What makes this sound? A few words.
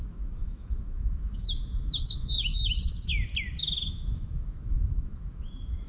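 bird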